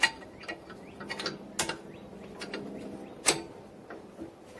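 Steel plow hitch bracket and pin on a Craftsman GT18 garden tractor clicking and clinking as the pin is worked into the bracket's hole. There are a few sharp metal clicks, the loudest about a quarter second in, near two seconds and at three and a half seconds, with lighter taps between.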